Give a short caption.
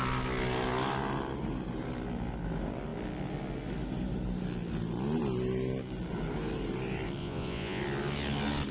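Several motorcycles revving and passing close by while their riders pull wheelies, engine notes overlapping and rising and falling in pitch.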